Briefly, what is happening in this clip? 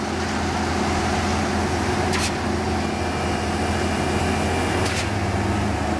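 Steady diesel engine drone of heavy concrete-paving machinery running.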